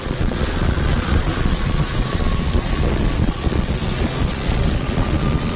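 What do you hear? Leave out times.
Vehicle engines running steadily, with a faint tone that drifts slowly up and down in pitch.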